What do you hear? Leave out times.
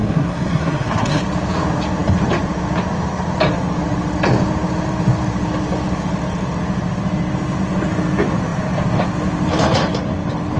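Diesel engine of a Hyundai 140 crawler excavator running steadily with a constant hum while it digs and loads earth. Scattered knocks and clatters of the bucket and falling soil come through.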